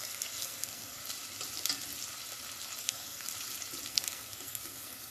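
Hot oil sizzling in a frying pan of shallow-frying pieces, a steady hiss with many small crackles and a few sharper pops. Alongside it, a slotted spatula stirs and scrapes spring onions and meat in a nonstick pan.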